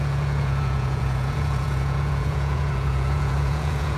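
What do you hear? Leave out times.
Diesel engine of an old Caterpillar wheel loader fitted with a dozer blade, running under load as it pushes dirt.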